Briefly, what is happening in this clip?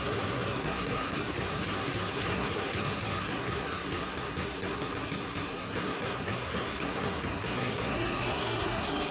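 Chaparral Model 300 snowmobile's small fan-cooled two-stroke engine running at idle just after starting, with a rapid, uneven pulsing.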